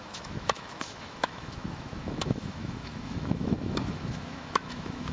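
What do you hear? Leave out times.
Tennis ball being hit with a racket and bouncing on a hard court.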